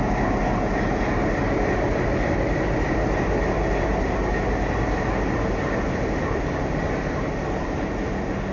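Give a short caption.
An Alco WDM-3A diesel locomotive passes close by with its engine running.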